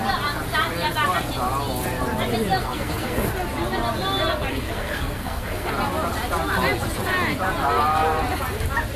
豐原公有零售市場, Fengyuan Dist., Taichung City - Walking in the market
Very large indoor market, Walking in the market